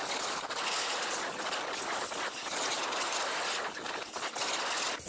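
Loud, steady mechanical noise with many small rapid knocks running through it. It turns heavier and deeper near the end, then cuts off suddenly.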